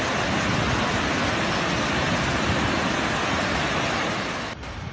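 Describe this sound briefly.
Loud, steady rush of a muddy flash-flood torrent pouring down a street.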